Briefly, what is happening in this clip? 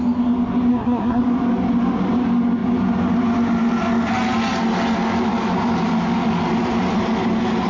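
A pack of Lamborghini Huracán Super Trofeo race cars passes, their naturally aspirated V10 engines at full throttle in a dense, overlapping engine noise.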